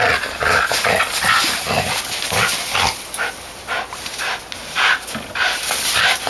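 A Samoyed's short, breathy play noises, a few a second, as it mouths and tugs at a rope leash.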